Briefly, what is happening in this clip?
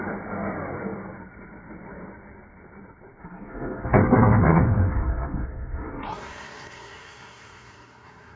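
Slowed-down, low and muffled sound of a radio-controlled truck jumping.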